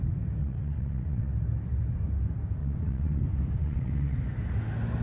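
Steady low rumble of passing vehicles at a street crossing. A low hum cuts out just after the start and comes back near the end.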